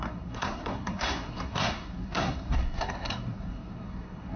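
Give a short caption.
Metallic clicks and latch snaps of a newly fitted Schlage F-series tubular keyed knob being worked as the door is tried.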